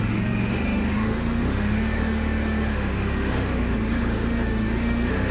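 Can-Am Outlander ATV's V-twin engine running steadily under way on a rough trail, its pitch rising and dipping slightly with small throttle changes.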